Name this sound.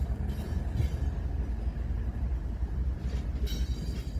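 freight train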